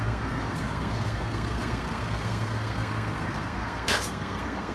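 Street traffic: a steady low engine hum from a passing or idling road vehicle over general road noise, with one short hiss about four seconds in.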